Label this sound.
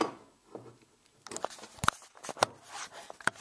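fire alarm pull station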